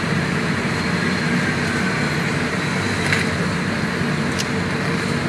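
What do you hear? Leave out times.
Steady low rumble of idling engines in slow, jammed city traffic, heard from on board a bus.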